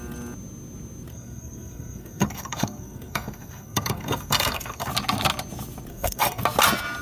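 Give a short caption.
Keys jangling and clicking against a clear plastic pull-station cover as it is unlocked.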